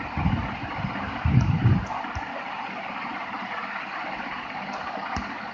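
Steady background hiss, with a few soft low thumps near the start and about one and a half seconds in.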